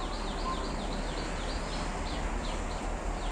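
A small bird calling faintly: an even string of short high chirps, each dropping in pitch, about four a second, fading out near the end.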